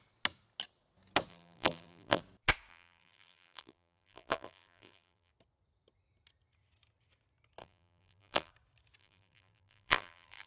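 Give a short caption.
Hammer driving nails into wooden poles.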